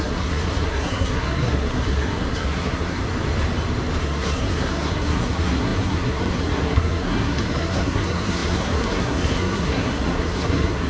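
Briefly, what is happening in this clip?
Passenger train running, with a steady low rumble.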